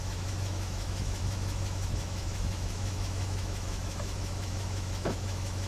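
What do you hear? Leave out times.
The engine of a 1976 Chevy Blazer 4x4 idling steadily and a little rough.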